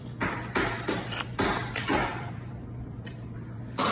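Small clicks and rustles of hands handling earrings, metal earring hooks and a cardboard backing card, with a louder one about three and a half seconds in.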